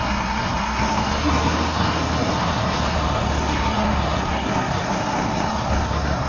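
Farmtrac 45 tractor's diesel engine running steadily while it pulls a land leveler across loose soil. Its low engine note grows a little louder about half a second in.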